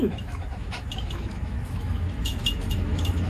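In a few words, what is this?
dog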